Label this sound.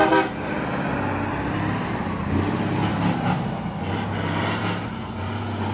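truck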